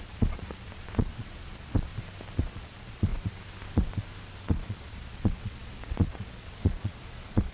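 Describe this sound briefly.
A dog's heartbeat, amplified.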